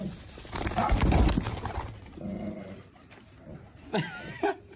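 Domestic pigeons cooing in a coop. There is a low rumble about one and a half seconds in and a few short higher calls near the end.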